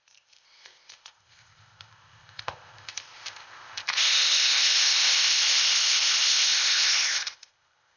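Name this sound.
cordless ratchet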